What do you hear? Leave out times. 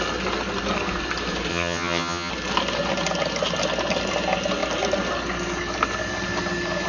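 Electric slow (masticating) juicer running: a steady motor hum with small crackles as the produce is crushed, and juice streaming and splashing into the collecting jug.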